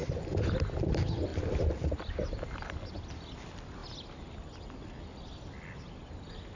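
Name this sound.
outdoor ambience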